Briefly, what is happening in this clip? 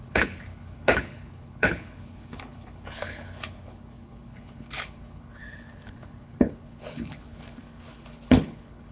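Hammer striking the handle of a screwdriver set into a coconut's eye, driving it through the shell.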